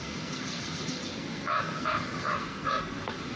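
A bird calling four times in quick succession, starting about halfway through, after a fast high twittering from a smaller bird near the start. A single short tap follows the calls.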